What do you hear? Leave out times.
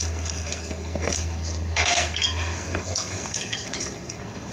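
Metal spoons clinking and scraping against ceramic plates and bowls as people eat, in scattered, irregular clinks.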